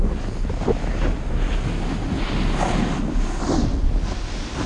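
Wind buffeting a handheld camera's microphone as it is carried down a steep snow slope, a continuous rumble, with the hiss and scrape of edges sliding over snow.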